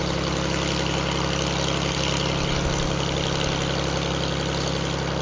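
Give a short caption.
Beechcraft A36 Bonanza's six-cylinder piston engine and propeller running steadily at low taxi power, slowly fading as the plane taxis away.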